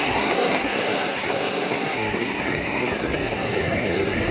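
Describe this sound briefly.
Ocean surf breaking on the beach at night.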